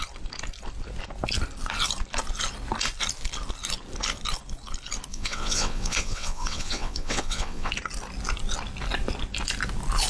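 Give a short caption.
Close-miked biting and chewing of spicy gluten sheets (la pian, a flat latiao snack).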